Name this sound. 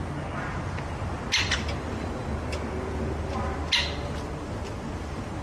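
woodpecker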